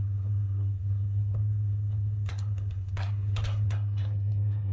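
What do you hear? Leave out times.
Truck engine running with a steady low drone, with scattered clicks and knocks on top.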